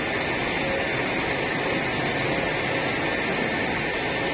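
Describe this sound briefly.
Steady whirring drone of air-conditioner units and test machinery running on a factory production line.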